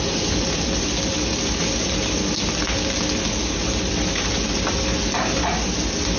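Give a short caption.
Chorizo frying in oil on a commercial flat-top griddle, a steady sizzle, with a few light clicks of utensils.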